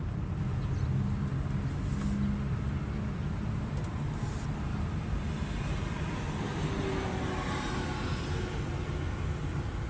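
Low, steady engine and road rumble inside a moving car's cabin. About halfway through, a rushing noise swells and fades over a few seconds.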